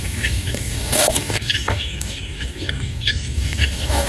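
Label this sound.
cleaver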